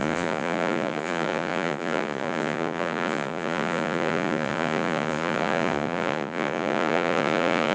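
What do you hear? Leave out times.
Passenger train running along the track.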